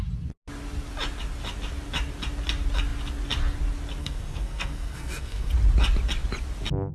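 A cat making short breathy sounds through an open mouth, about three a second.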